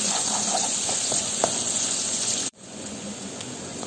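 Sliced shallots and garlic sizzling in hot oil in a frying pan while a wooden spatula stirs them; they are being cooked until wilted and fragrant. The sizzle drops suddenly a little under three seconds in and carries on quieter.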